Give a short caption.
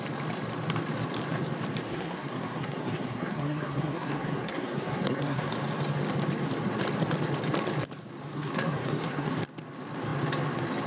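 Steady rushing road and wind noise from a fixed-gear bicycle ride, with scattered small clicks.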